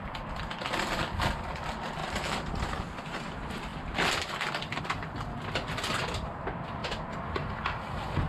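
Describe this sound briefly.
Footsteps picking through debris and broken boards, with irregular cracks, snaps and clatters of wood and rubble underfoot.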